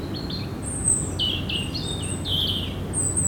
Poses, France - Blackbird
A blackbird is singing near a beautiful pathway.